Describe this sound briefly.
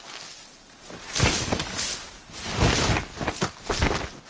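A hawk scrabbling in gravelly soil and beating its wings as it digs into an iguana burrow.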